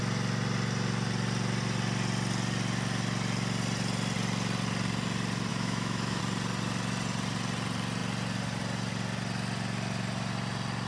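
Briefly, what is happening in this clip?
Cub Cadet XT1 riding mower's Kohler 7000 Series 22 hp V-twin engine running steadily with an even, unchanging hum.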